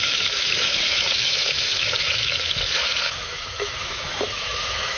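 Cajun-seasoned frog legs frying in a hot enamel pot, a steady loud sizzle, while a wooden spoon stirs them; the sizzle eases a little about three seconds in.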